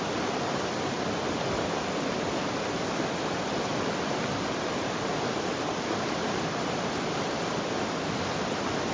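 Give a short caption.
Fast glacial meltwater river rushing over rocks and around a boulder: a steady, even rush of white water with no breaks or changes.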